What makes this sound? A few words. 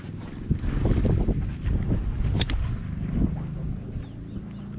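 wind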